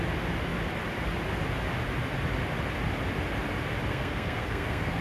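Steady rain falling: an even, unbroken hiss with no thunder or other sudden sounds.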